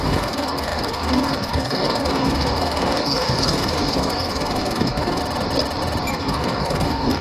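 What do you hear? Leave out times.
Wind rushing over the microphone and road rumble shaking a bike-mounted camera on a road bicycle at speed, a steady noise with a few sharp clicks and rattles.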